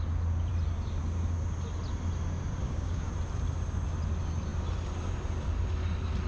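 Outdoor city street ambience: a steady low rumble, with vehicles the most likely source.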